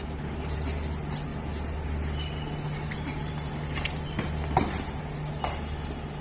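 Three sharp knocks of practice swords striking during a sparring exchange, about three and a half to five and a half seconds in, over a steady low background hum.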